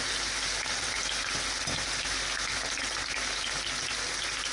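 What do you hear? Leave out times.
Sliced onions going into hot oil in a frying pan.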